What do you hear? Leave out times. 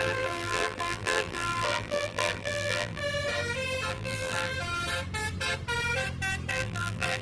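Tour bus's multi-note basuri (telolet) horn playing a quick tune of short, changing notes, over a steady low rumble of engines and road noise.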